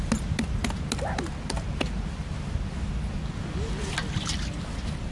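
A quick run of about eight sharp knocks or clicks, three to four a second, that stops about two seconds in, over a low steady rumble.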